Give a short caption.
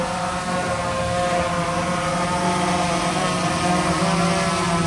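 Quadcopter drone's four motors and propellers whining steadily in a hover, the pitch drifting a little as it holds and shifts position. This is a test flight after a repair, and the drone is flying normally.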